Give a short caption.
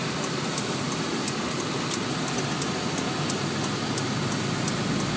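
A 2007 Dodge in four-wheel drive on snowy roads, heard from inside the cab: steady engine and road noise.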